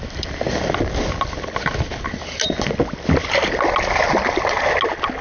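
Water splashing and lapping at the side of a small fishing boat, with scattered clicks and knocks of fishing gear on the boat; the sharpest knock comes about two and a half seconds in.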